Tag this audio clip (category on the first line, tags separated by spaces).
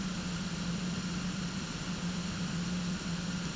Soundscapes > Nature
alice-holt-forest field-recording meadow natural-soundscape soundscape